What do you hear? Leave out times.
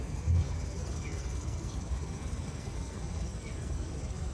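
Outdoor park ambience.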